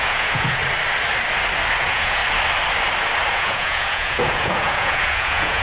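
1/8-scale RC off-road buggies racing on an indoor dirt track, a steady hissing noise of motors and tyres. There are two sharp knocks about four and a half seconds in, the second the loudest.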